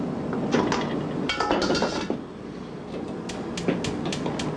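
Stainless-steel cookware clattering and clinking as a mesh strainer, mixing bowl and stockpot are handled, with a quick run of sharp metal clinks near the end.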